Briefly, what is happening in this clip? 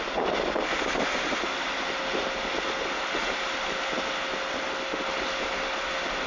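Wind buffeting the microphone.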